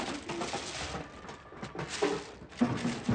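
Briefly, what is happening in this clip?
Shiny gift-wrapping paper crinkling and rustling in irregular crackly bursts as a present is unwrapped by hand.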